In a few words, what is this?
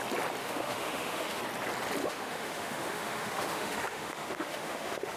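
creek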